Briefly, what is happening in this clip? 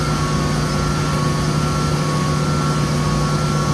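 Steady machine hum from a Lochinvar Power-Fin water heater.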